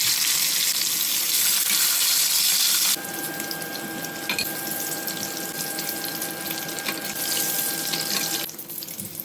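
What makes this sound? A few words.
frying fish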